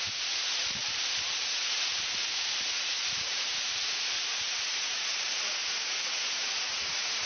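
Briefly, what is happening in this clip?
Waterfall pouring over rocks: a steady, loud rush of falling water.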